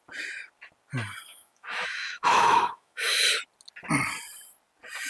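A man breathing hard and grunting as he strains through reps on a hip abductor machine: forceful exhales about once a second, a few of them short grunts that fall in pitch.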